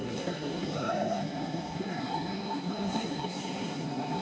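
Train running over a noisy rumble, with a whine that rises in pitch for about two seconds and then holds steady.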